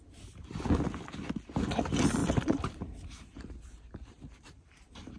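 A fabric handbag being handled and shifted about on a fluffy rug: irregular rustling and crackling with small knocks, fading near the end.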